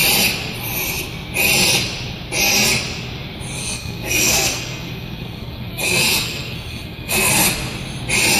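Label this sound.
barn owl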